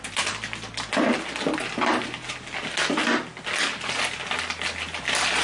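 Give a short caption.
Clear plastic bag crinkling and rustling as it is pulled open by hand, with the paper manual inside it rustling.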